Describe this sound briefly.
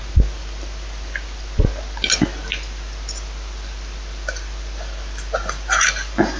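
Knife and fork clicking and scraping against a plate as a lamb chop is cut. The clicks come short and scattered, in a couple of quick clusters, with a few soft low thumps between them.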